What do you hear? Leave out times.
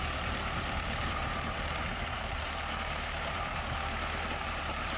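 Vladimir T-28 tractor running steadily under load with the air-cooled diesel engine from a T-40, pulling a wheel rake through hay.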